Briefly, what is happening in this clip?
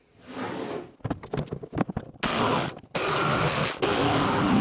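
Plywood scraping and rubbing against wood and frame as a sole panel is worked and handled.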